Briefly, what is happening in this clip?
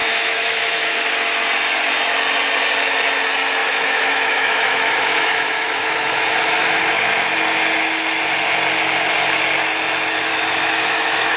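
Electric drill rigged in a drill stand as a homemade drum sander, running steadily while the edge of a board is sanded on the spinning sanding drum: a steady motor whine under a dense, even rasp of sanding.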